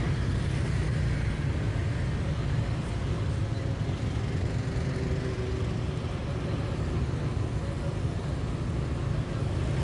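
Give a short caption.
Motorbike and scooter traffic on a city street, engines running with a steady low rumble, heard from within the traffic on the road.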